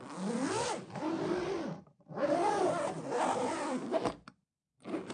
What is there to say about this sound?
Sound effects > Objects / House appliances
A recording of a medium suitcase zip being opened and closed. Fast and slow. Edited in RX11.
close, closing, opening, suitcase, unzip, zip, zipper